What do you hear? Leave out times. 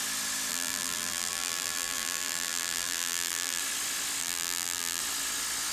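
Ryobi P239 brushless impact driver hammering steadily as it drives a long TimberLOK timber screw into a log.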